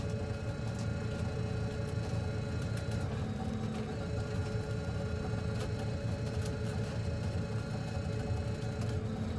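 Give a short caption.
A fishing trawler's diesel engine running steadily under way, a constant drone with a steady hum of tones over a low rumble.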